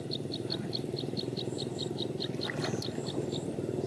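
A calling insect chirping in an even train of short, high chirps, about five a second, over a steady low noise.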